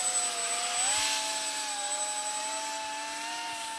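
3D-printed RC hovercraft's fans whining steadily. The pitch steps up about a second in as the throttle is opened, and the sound fades slightly as the craft pulls away across the water.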